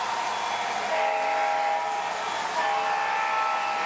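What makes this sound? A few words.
model train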